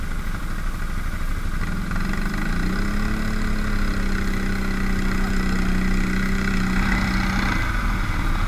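ATV engines running, with one revving up about two and a half seconds in and holding a steady high note for about five seconds before dropping back.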